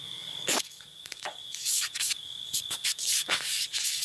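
Scattered light scuffs and clicks, with one louder scuff about three-quarters of a second in, over a faint steady high-pitched whine.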